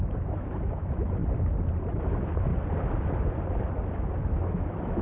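Waves washing up a sandy beach in a dense crackling hiss, with a low wind rumble on the microphone.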